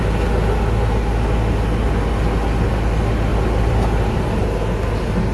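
Lexus LX570 idling with a steady low hum, easing slightly about four seconds in.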